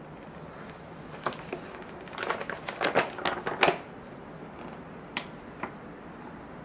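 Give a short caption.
Small handling noises from kitchen things on a cloth-covered table.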